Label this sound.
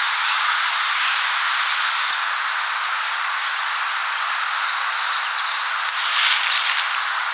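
outdoor ambience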